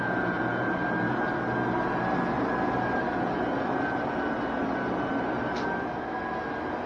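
High-speed electric floor burnisher running steadily, its pad spinning on vinyl composition tile floor. A constant motor hum with a steady high tone over it.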